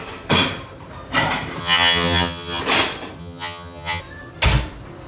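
Dishes clinking and knocking as a plate is taken down from a kitchen cabinet: a string of separate clinks and knocks, the heaviest a thud near the end.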